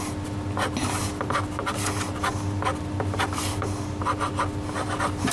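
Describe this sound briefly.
Pencil drawing on paper, faint: many short, irregular scratchy strokes as lines are sketched.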